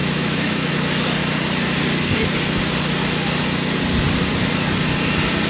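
Steady low rumble with a hiss over it, with a couple of brief low thumps about one and a half and three and a half seconds in.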